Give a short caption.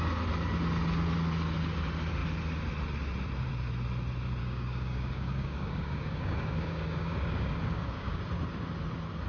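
Kubota tractor's diesel engine running steadily under load as it works through deep paddy mud.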